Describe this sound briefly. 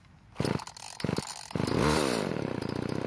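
Homelite XL chainsaw's small two-stroke engine being pull-started: a few short bursts.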